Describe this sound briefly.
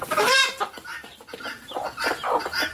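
Chickens in a backyard flock.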